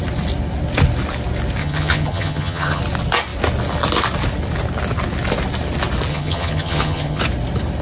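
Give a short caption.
Plastic sleeve and diamond-painting canvas crinkling and rustling as they are handled and rolled up, with a few sharper crackles.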